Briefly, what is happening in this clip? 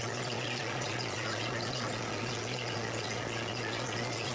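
Reef aquarium water circulation: steady trickling and dripping water with a constant low hum underneath.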